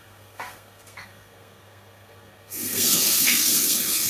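A faint low hum, then about three seconds in a steady rushing hiss comes in and holds, like running water or air on a call microphone.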